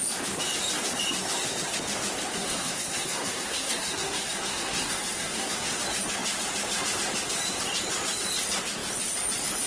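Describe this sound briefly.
Steam locomotive 621 working its train up a grade: a steady, loud, unbroken noise of the engine running and the train's wheels on the rails.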